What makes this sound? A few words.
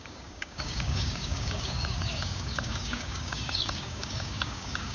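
wind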